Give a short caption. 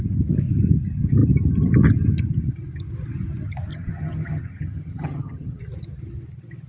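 Water sloshing and gurgling against the hull of a small outrigger boat, a low uneven rumble that swells and fades, with faint clicks of net being handled.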